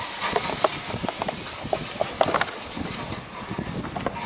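Scattered small clicks and rustles as a cable plug is handled and pushed into the socket of a portable ultrasound scanner, over a steady outdoor background hiss.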